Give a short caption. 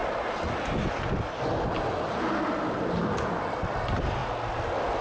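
Dirt jump bike tyres rolling fast over smooth concrete, with wind rushing over the helmet-mounted action-camera microphone and a few low thumps as the bike rolls through the transitions.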